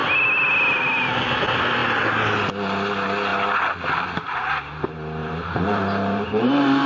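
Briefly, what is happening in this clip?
BMW E36 320i rally car's 2.0-litre straight-six engine revving hard, its pitch climbing and dropping again and again through the gear changes, with a couple of short high squeals.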